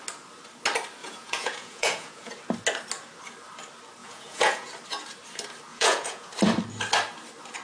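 Irregular clicks and clacks of the plastic and metal parts of an Xbox component being pulled and pried apart by hand, the loudest knock about two-thirds of the way through.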